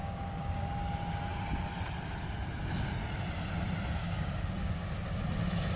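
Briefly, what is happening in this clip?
John Deere S680 combine harvester running as it cuts wheat and draws closer.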